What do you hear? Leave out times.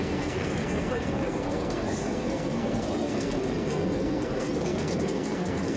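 Railway passenger coaches rolling past close by along a platform: a steady rumble of wheels on the rails, with light clicks as they cross rail joints.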